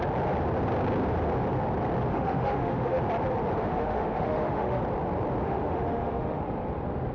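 Steady, loud rumble of motorcycle engine and road traffic in slow stop-and-go city traffic.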